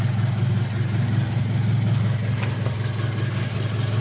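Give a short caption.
A Scion FR-S's flat-four engine idling steadily.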